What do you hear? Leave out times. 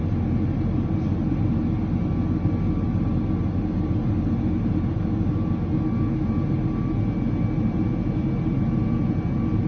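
Cabin noise of a Boeing 777-300 climbing after takeoff: the jet engines running at climb thrust make a steady low rumble with a faint high whine on top, heard from inside the cabin.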